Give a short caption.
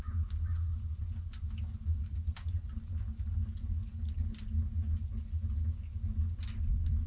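Wood fire crackling in a 55-gallon steel drum barrel stove, first lit: scattered sharp pops from the burning kindling and split logs over a steady low rumble.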